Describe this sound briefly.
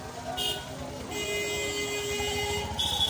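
A vehicle horn honking several times through a crowded street market.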